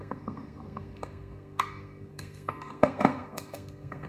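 A screwdriver working screws out of an aluminium grow-light frame: scattered small clicks and scrapes of metal on metal, with a louder cluster of clicks about three seconds in. A faint steady hum runs underneath.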